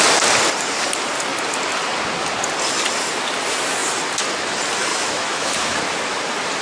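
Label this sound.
river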